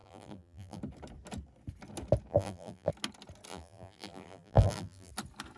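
Ratchet clicking and metal clunks as seatbelt anchor bolts are tightened, with a sharp knock near the end.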